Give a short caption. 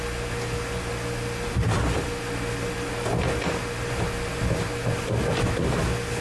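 Kittens scrambling and pouncing on a sheet-covered sofa: scattered bursts of rustling cloth and soft thumps.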